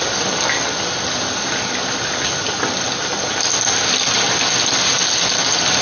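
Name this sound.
frying food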